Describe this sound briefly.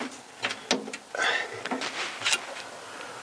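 Irregular metal clicks, knocks and short scrapes of hand tools and a steel exhaust bracket being worked into place and bolted on.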